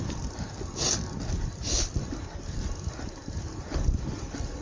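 A Graziella folding bike rumbling and clattering as it rolls fast over a rough dirt and root forest trail. Two short hissing scrapes come about a half and one and a half seconds in.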